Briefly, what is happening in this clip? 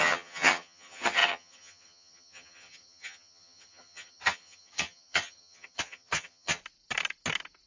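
Split bamboo pieces knocking and clattering against each other as they are handled and laid down.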